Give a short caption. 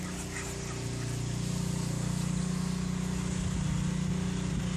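Steady motor hum from an engine running at a constant speed, holding one low pitch.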